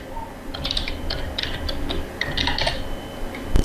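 Typing on a computer keyboard: runs of quick keystrokes with short pauses between them, and one heavier stroke near the end.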